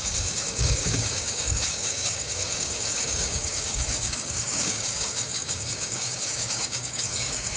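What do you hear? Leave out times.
Nestling songbirds begging: a continuous, high-pitched, rapid shrill calling from chicks gaping in the nest.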